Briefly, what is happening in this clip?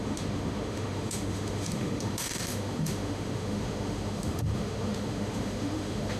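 Scattered sharp plastic clicks and scrapes as a small screwdriver pries apart a TV's plastic power-key and remote-sensor module.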